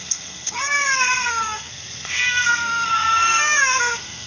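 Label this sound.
cat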